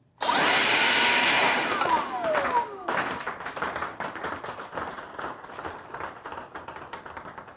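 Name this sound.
leaf blower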